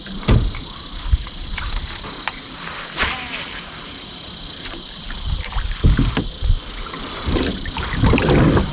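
Light knocks and water sounds from a Perception Pescador 10 sit-on-top fishing kayak as the angler handles his rod, over a steady high hiss. The sounds get busier near the end.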